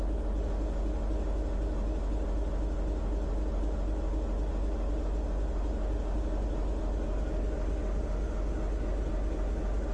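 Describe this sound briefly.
Diesel engine of a TEM2 shunting locomotive running steadily under load, heard from inside the cab: a constant deep rumble with a steady hum above it. The generator is loaded into a water rheostat while the engine is run in after a major overhaul.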